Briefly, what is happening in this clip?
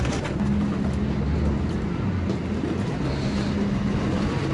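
Steady low hum of a nearby vehicle engine.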